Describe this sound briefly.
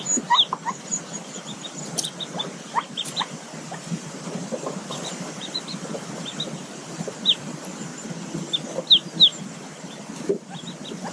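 Mallard ducklings peeping.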